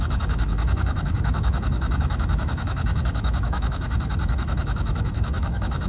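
P-SB7 Spirit Box radio scanner sweeping through the FM band: a steady hiss of radio static, chopped into rapid, evenly spaced pulses as it jumps from station to station.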